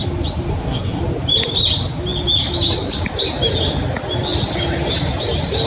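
Small bird chirping repeatedly in short, high notes, over a low hum from honeybees swarming on an open hive frame.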